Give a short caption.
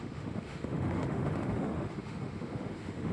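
Fishing boat's engine running, a steady low rumble.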